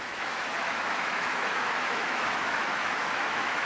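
A large audience applauding, building over the first half second and then holding steady.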